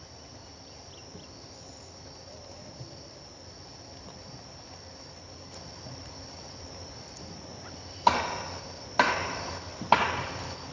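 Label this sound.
knocking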